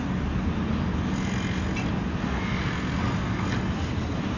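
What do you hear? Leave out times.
Diesel engines of a tracked excavator, a bulldozer and a dump truck running together with a steady low drone, with high thin squeaks coming and going.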